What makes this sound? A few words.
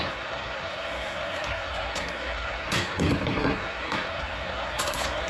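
probe cap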